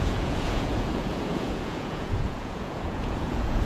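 Ocean waves surging, with wind buffeting the microphone in a steady low rumble.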